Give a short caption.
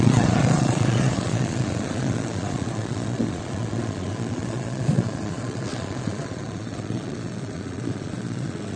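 Road traffic: motorbikes and cars passing close by, the noise swelling as each one goes by.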